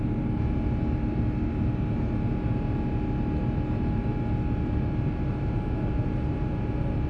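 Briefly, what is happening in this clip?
Cabin noise inside an Airbus A350 in flight, heard from a window seat by the wing: the steady rush of its Rolls-Royce Trent XWB turbofan and the airflow, with a constant low hum.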